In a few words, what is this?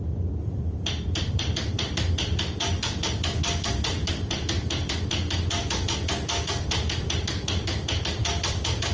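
relay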